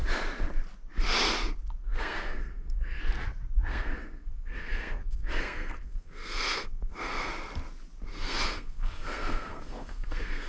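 A hiker's heavy, rapid breathing close to the microphone, a breath about every two-thirds of a second, labored from climbing steep mountain terrain.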